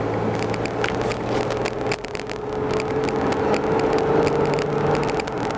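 A car driving along a highway, heard from inside the cabin: a steady engine and road hum with a few light clicks.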